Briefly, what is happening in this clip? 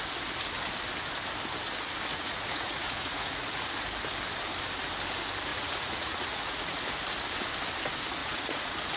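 Steady rainfall: an even hiss of rain with a fine patter of individual drops, unchanging throughout.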